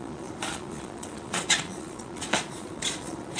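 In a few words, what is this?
scissors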